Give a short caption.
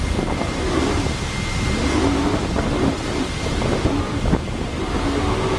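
Wind buffeting the microphone over rushing water and spray from boats running at speed, with a steady low engine rumble beneath and a thin steady whine throughout.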